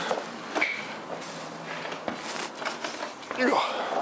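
Rustling and handling noise with a few light knocks and clicks, and a brief bit of voice near the end.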